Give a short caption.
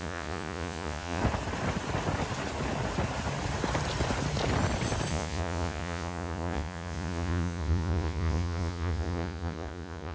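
Twin-turbo longtail boat engine running hard.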